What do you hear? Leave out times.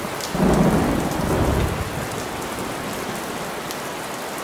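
Steady rain falling.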